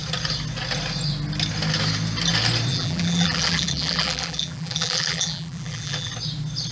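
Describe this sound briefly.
Plastic wheeled toy clicking and rattling as a small child pushes and presses it along a hard floor, its wheels and mechanism giving a run of quick ratchet-like clicks.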